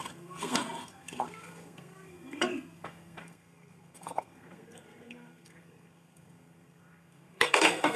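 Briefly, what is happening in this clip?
A wooden spoon stirring chickpea curry in an aluminium pot, with small liquid sloshing sounds.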